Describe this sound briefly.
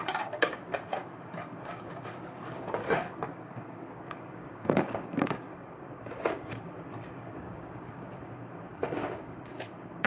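Small makeup cases and containers being handled: scattered clicks and knocks, some in quick pairs, over a steady background hiss.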